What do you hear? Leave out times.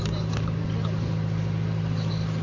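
Steady low hum of the ferry's machinery.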